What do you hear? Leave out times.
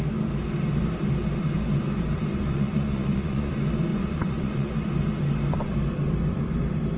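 Goodman gas furnace running: a steady low rumble of burners and fans.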